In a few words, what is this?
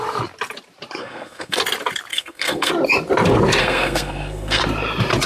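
footsteps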